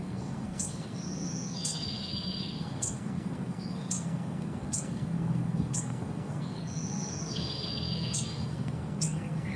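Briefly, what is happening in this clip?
Birds chirping.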